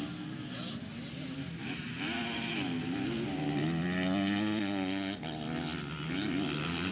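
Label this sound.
dirt bike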